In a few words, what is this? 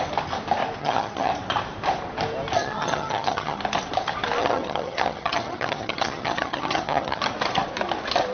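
horse hooves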